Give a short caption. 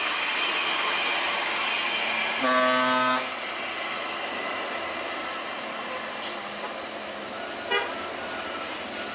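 Steady traffic noise of heavy trucks and cars running up a steep mountain road.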